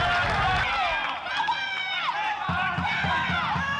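Crowd noise at a small football ground, cut off abruptly about a second in, followed by players shouting to each other during open play, with a quick run of low thuds near the end.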